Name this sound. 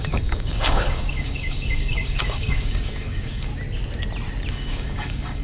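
fishing reel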